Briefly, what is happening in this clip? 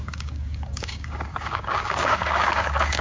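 Plastic toy dump truck pushed by hand over gritty dirt.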